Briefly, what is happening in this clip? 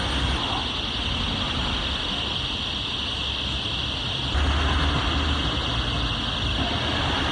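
About a dozen small personal alarms shrieking together in one continuous high-pitched wail, set off when their pull pins were yanked out by the opening car boot. Street traffic rumbles underneath.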